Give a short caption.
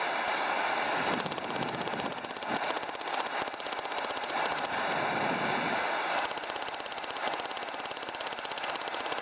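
Hand hammer striking hot steel bar stock on a steel I-beam anvil: a steady run of rapid, sharp metallic blows, drawing out a taper on a bolt-jaw tong blank.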